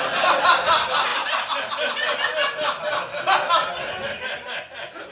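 Studio audience laughing after a stand-up punchline, dying away near the end.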